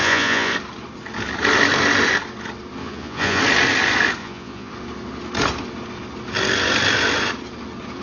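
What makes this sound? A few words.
drill press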